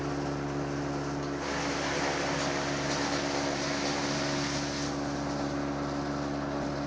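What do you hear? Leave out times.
Large forage chopper (chaff cutter), belt-driven by an electric motor, running steadily while chopping grass stalks fed into its chute and blowing the chopped grass out of its spout. A steady hum underlies a harsh chopping hiss that swells and eases a few times.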